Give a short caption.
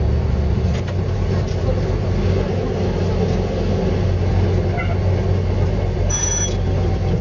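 KTR700-series diesel railcar running, its engine and running gear giving a steady, loud rumble.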